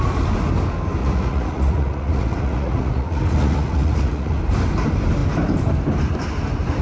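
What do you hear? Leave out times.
New York City subway 1 train running on the rails.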